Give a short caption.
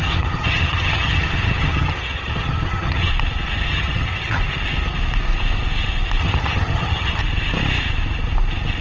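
Motocross dirt bike engines running and revving.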